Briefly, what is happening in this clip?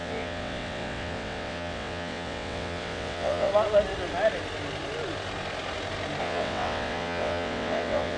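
Jeep Wrangler JL engine running at crawling speed as the Jeep climbs up through a rock trough, growing steadily louder as it comes closer.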